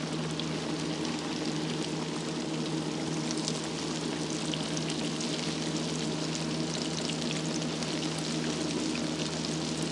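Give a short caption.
Scallion bread-stick dough strips deep-frying in a large wok of hot oil.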